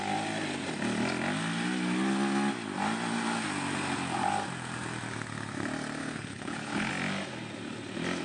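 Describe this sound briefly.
Honda TRX400EX quad's single-cylinder four-stroke engine being ridden hard, revving up and dropping back again and again as the throttle is worked.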